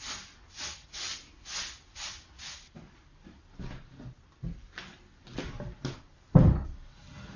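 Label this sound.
wood scraping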